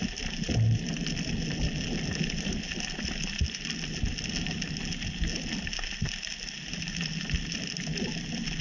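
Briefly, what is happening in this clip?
Underwater ambience in a camera housing.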